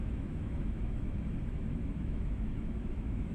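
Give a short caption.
Steady low rumble inside the passenger cabin of an Airbus A380 airliner: engine and airflow noise, even throughout with no separate knocks or changes.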